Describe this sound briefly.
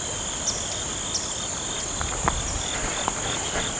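Insects singing.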